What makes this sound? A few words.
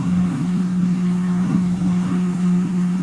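mains hum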